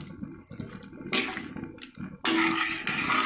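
Liquid curry sloshing and pouring in a kadai. After two brief splashes, it starts suddenly about two seconds in and is loudest near the end.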